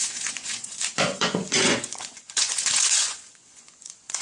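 Scissors cutting open a small foam-wrapped plastic packet, and the plastic crinkling as the packet is handled and opened. Irregular rustles and snips, loudest about one and a half seconds in.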